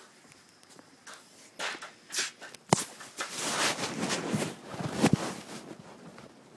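Footsteps and scuffing on a hard floor, with a few sharp knocks. The loudest knocks come about three seconds in and again a little after five seconds, and the sound fades toward the end.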